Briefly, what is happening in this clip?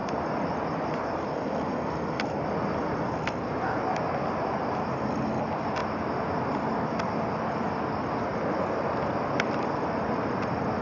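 Insects, such as night crickets, trilling steadily at a high pitch over a constant background hiss, with a few brief sharp clicks.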